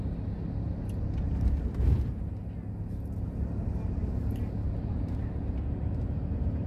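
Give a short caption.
Low, steady rumble of a moving road vehicle heard from inside, engine and road noise.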